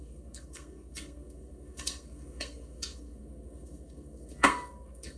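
Eating at the table with metal chopsticks: scattered light clicks against bowls and the ramen pot, then one louder clink near the end that rings briefly.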